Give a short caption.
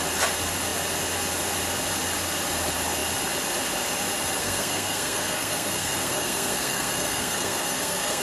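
Kuppet twin-tub portable washer's wash tub agitating a full load of bedding in soapy water: a steady motor hum with churning, sloshing water.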